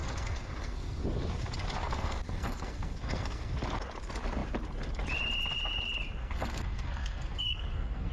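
Downhill mountain bike clattering fast over rough trail, with many quick knocks and rattles and heavy wind rumble on the microphone. A high steady squeal lasts about a second past the middle, with a short one near the end.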